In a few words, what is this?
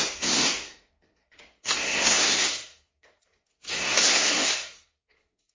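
power tool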